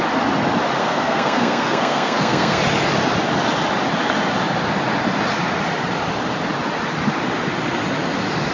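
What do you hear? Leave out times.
A motorcade of large SUVs and police vans driving past on a multi-lane road.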